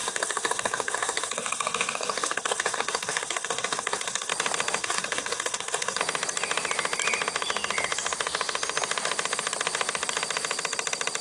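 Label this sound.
steam engine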